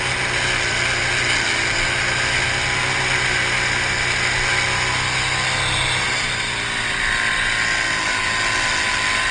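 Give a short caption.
String trimmer running steadily as it edges grass along a concrete curb, its motor whir wavering slightly in pitch.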